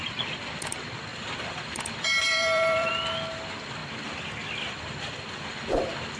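Steady hiss of light drizzle. About two seconds in, a single loud metallic clang rings out and dies away over a second or so, followed by a short rising chirp. A dull thump comes near the end.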